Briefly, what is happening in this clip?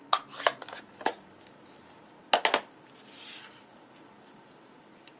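Sharp plastic clicks and knocks as a handheld paper circle punch is picked up and handled.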